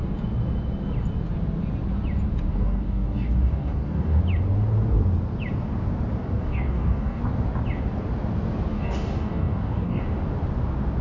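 Accessible pedestrian crossing signal sounding a short falling chirp about once a second, over a steady rumble of city traffic. A brief hiss cuts in about eight and a half seconds in.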